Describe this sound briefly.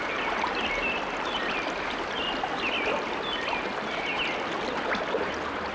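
Stream babbling steadily.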